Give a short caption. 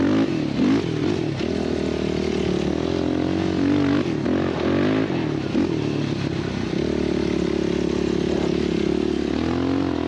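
Sport ATV engine running hard while riding. Its pitch rises and falls with the throttle for most of the first two-thirds.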